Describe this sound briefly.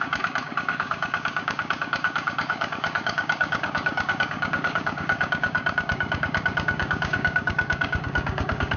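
Kubota ZT140 single-cylinder diesel engine of a two-wheel walking tractor, running steadily under load while it pulls a disc plough, with a fast, even chugging beat.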